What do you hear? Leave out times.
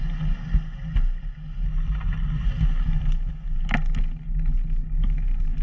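Steady low wind rumble buffeting the microphone of a moving action camera, with scattered sharp knocks and rattles.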